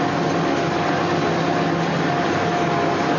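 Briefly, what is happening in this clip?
Army duck (DUKW amphibious truck) driving along a gravel track, heard from on board: its engine runs steadily with a hum of several held tones over a rumble of tyres and body.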